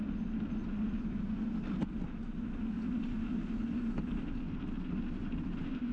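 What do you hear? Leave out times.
Steady rushing and rumbling of a bike rolling along a street: wind on the microphone and road noise.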